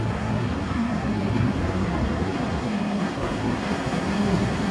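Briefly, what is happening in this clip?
City street traffic noise with bus engines running.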